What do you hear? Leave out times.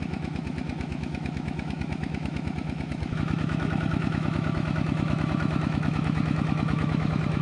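Kubota RT120 walking tractor's single-cylinder diesel engine running steadily with a rapid, even firing beat as it works the tractor through mud.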